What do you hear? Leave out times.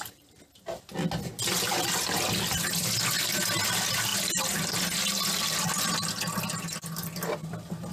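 Tap water running into a plastic basin of cut potatoes in a stainless steel sink as the potatoes are rinsed by hand.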